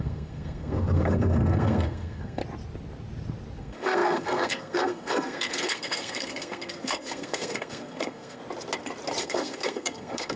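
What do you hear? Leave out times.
A wooden rafter being pushed up and slid across the wooden roof framing: wood rubbing and scraping on wood.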